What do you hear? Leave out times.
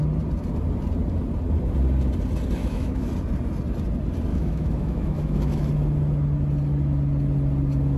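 Car driving, heard from inside: a steady engine hum over low road and tyre rumble.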